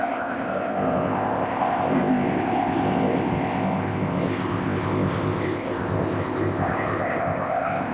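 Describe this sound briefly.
Race car engines running at speed on an oval track.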